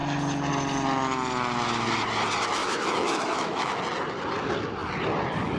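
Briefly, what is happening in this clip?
Jet Waco biplane flying past. Its Pratt & Whitney 985 nine-cylinder radial engine and three-bladed Hartzell propeller drone.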